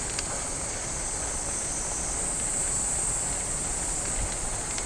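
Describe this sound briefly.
A steady, high-pitched chorus of summer insects, with a few faint clicks.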